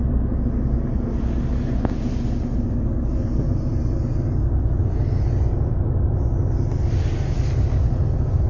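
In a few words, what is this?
truck engine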